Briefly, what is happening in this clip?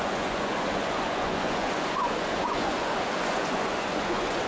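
Steady wash of ocean surf breaking on a beach.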